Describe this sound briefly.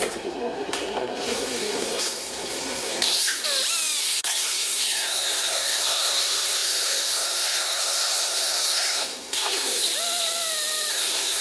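A metal lathe runs steadily with a titanium tube spinning in its chuck.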